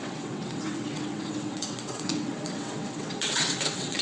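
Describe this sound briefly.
A kitten batting and rolling at a straw on a tile floor.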